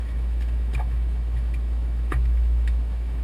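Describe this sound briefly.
A steel shovel blade being driven into packed dirt and lifting soil while digging a ditch, heard as scattered knocks, scrapes and clicks.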